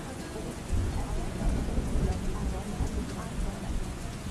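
Steady rain, with a low roll of thunder that swells about half a second in and rumbles on for a couple of seconds.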